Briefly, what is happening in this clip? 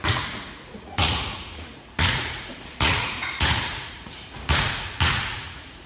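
Basketball bouncing on a hardwood gym floor, single bounces at an uneven pace with a couple of short pauses, each bounce echoing in the large hall.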